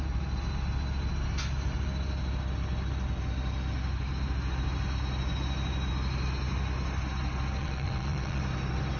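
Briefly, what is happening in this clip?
Diesel engines of heavy earthmoving machinery running.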